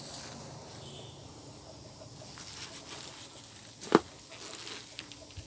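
Wood fire burning under a pot of steaming water, with light crackles and the rustle of leafy greens being handled in a bowl; one sharp crack about four seconds in.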